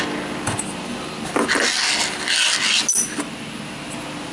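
Handling noise of small screws and a stainless steel parts tray on a tabletop: scattered rattles and scrapes, a short high metallic ring about three seconds in, and a sharp knock near the end.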